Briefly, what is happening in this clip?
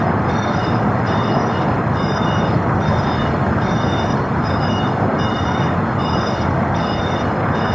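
Airbus A330 jet airliner on landing approach, its engines making a steady rush of jet noise.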